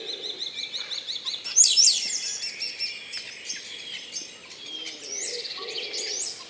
Soundscapes > Nature
Ambient soundscape of a Polish forest. Recorded in Poland, this track features various birdsong and natural background sounds typical for a forest environment. No human noise or mechanical sounds. Effects recorded from the field.